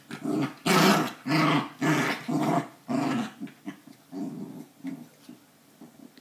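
Two small dogs, one a West Highland white terrier, play-fighting with growling: a run of loud growls, about two a second, from about half a second in, turning into quieter, shorter growls that die away near the end.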